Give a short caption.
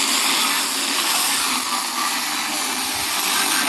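FM radio receiver putting out loud, even static hiss on a weak or empty frequency, with faint traces of a programme underneath. It switches on abruptly and cuts off just as abruptly.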